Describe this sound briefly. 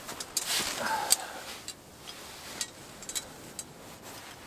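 Camping gear being handled and packed: rustling of a fabric bag and wrapping.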